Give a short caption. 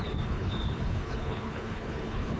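Jet airliner engine noise.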